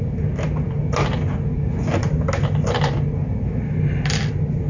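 Scattered small clicks and taps of hands working on a Redcat Blackout XTE RC truck, pulling the metal body clips from the body posts and handling the plastic body shell, over a low steady hum.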